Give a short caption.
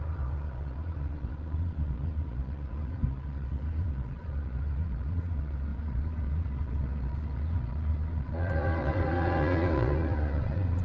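A train's steady low rumble, growing louder.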